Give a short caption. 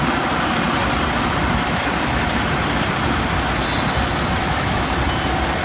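A fire engine's diesel engine running as the rig pulls away, mixed with steady street-traffic noise.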